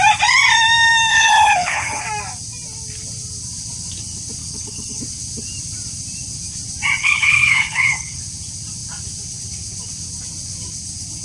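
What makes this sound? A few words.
rooster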